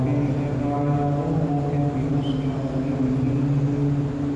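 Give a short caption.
Male voices chanting in long held notes, the pitch stepping from one held note to the next.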